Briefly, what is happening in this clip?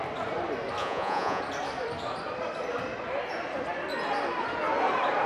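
Live gym sound from a basketball game: crowd chatter filling a large hall with a basketball dribbling on the hardwood. The background level changes abruptly a few times.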